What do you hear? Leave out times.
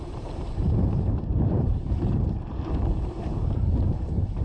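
Mountain bike descending a dirt forest trail at speed: wind buffeting the camera microphone over the rumble of the tyres on the dirt, rising and falling with a few brief lulls.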